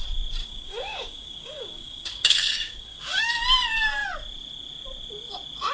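Insects keep up a steady high-pitched chirring, while a woman makes several short, high-pitched whimpering sounds, the longest rising and falling about three and a half seconds in. A test-pattern beep cuts off at the very start.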